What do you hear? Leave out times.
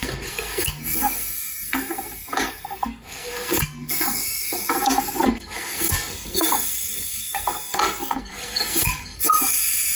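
Hand tools working on a Mopar flathead six engine.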